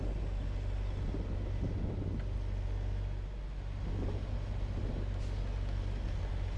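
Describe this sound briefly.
Diesel engine of a Freightliner dump truck running with a steady low rumble, mixed with wind buffeting the microphone.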